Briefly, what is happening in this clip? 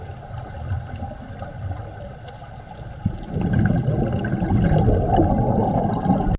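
Muffled underwater sound through a camera's waterproof housing.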